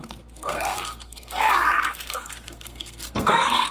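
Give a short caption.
A man biting and crunching a hard candy lollipop with a whole cricket set in it.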